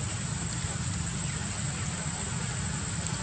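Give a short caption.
A steady, thin, high insect whine held without a break over a low outdoor rumble, with a few faint ticks.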